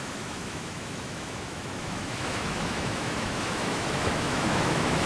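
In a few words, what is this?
ocean waves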